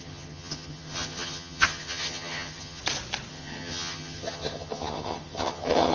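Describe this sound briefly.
Hands handling accessories in a padded carrying case: scattered small clicks, taps and rustles of plastic parts and fabric, over a faint low hum.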